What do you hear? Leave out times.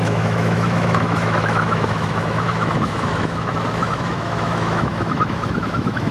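Diesel engine of a small loaded dump truck running at a steady speed as it drives off over rough dirt.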